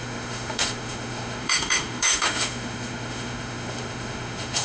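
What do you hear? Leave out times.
Dishes and a spoon clinking on a dining table as food is picked from plates: scattered light clinks.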